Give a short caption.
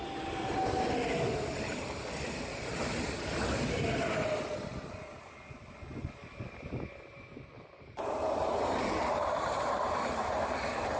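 Electric regional multiple-unit trains (Stadler FLIRT) running past on the track, in spliced clips.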